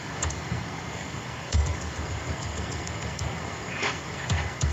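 A few scattered keystrokes on a computer keyboard, with one sharper key press nearly two seconds in, over quiet room tone.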